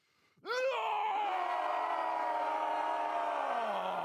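A person's long, drawn-out yell: it rises sharply about a second in, holds steady for about three seconds, then falls away near the end.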